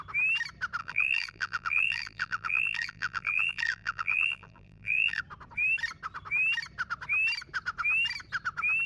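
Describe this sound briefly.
Grey francolin calling.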